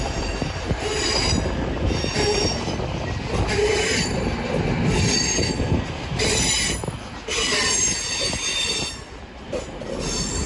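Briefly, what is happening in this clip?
A train running close by with a steady deep rumble.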